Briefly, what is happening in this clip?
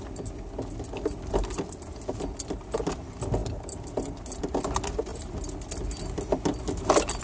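Vehicle driving slowly over a rough dirt road, heard from inside the cabin: a low, steady engine hum with frequent clicks, jingling and rattles as it goes over bumps.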